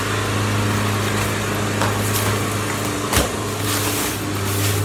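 Steady low machine hum with even overtones, with two brief knocks about two and three and a half seconds in.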